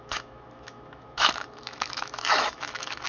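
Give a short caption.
Foil wrapper of a trading-card pack crinkling and tearing as it is pulled open by hand: a few light crinkles.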